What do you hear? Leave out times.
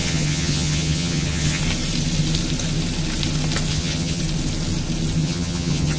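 Thick bone-in Angus beef steak frying in butter in a cast iron skillet. The sizzle is steady and full of small crackles and pops. A low steady hum runs underneath.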